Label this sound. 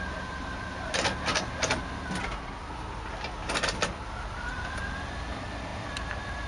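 truck interior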